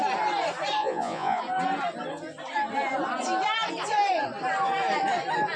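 Bamboo flute playing a string of short held notes around one pitch, some sliding slightly, with several people chatting loudly over it.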